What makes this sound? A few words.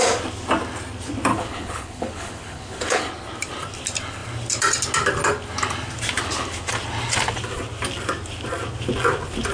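pipe fittings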